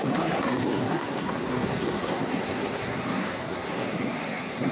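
Wheeled suitcase rattling steadily over the stone paving of a railway platform, against the general noise of a train station with a train standing at the platform.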